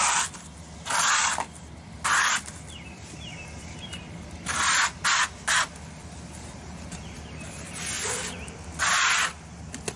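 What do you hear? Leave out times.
Rapid rasping strokes of a hand scraper across brick coated in partly set Type S mortar wash, scraping off the excess to expose the brick. The strokes come in quick runs with a few short pauses between them.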